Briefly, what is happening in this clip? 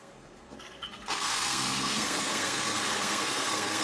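Countertop electric blender blending pre-soaked rice with water. After a few light clicks and knocks.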